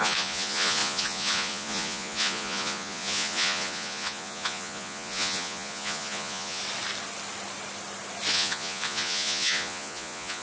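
Steady high hiss with scattered short rustling bursts, and a low steady hum that fades out midway.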